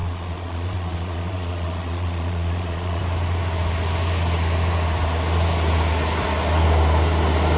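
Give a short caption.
Diesel engines of laden Mitsubishi cargo trucks running steadily as they climb the hill toward the listener.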